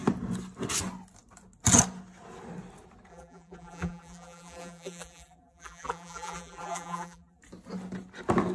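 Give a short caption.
Cardboard shipping box being opened and unpacked by hand: tearing, flaps scraping and knocking, and plastic wrap crinkling, in irregular bursts with sharp knocks.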